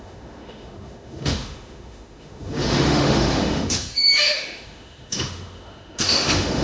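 High-frequency PVC film welding machine running through press cycles: several bursts of hissing, rumbling noise, the longest lasting about a second, with a brief high-pitched whine in the middle.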